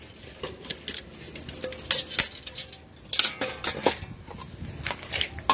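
Metal mess-kit pots and lids, stainless steel and aluminium, clinking and clattering as they are handled and set down on a glass tabletop, with a couple of short ringing clinks near the end.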